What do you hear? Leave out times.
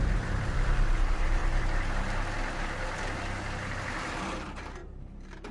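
Old square-body Chevrolet Blazer driving up and pulling to a stop.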